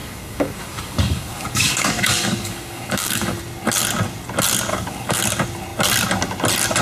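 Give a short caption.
Ratchet wrench clicking in runs of quick, even clicks.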